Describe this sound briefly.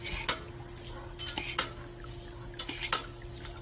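A dog working a plastic step-on water fountain fed by a garden hose, with a run of irregular sharp clacks and clatters as the pedal and box are knocked, mixed with splashing as it snaps at the spurting jet of water.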